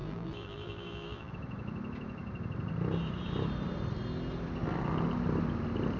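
Motor scooter engine running at low speed in slow, dense traffic, its pitch shifting with the throttle and growing a little louder in the second half. Thin high steady whines come and go above it.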